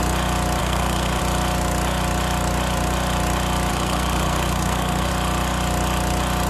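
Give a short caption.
Wilks-USA TX625 pressure washer's four-stroke petrol engine running steadily under load with the spray gun open, the water jet hissing. The engine runs smooth, not pulsing: the new governor spring is holding its speed under load.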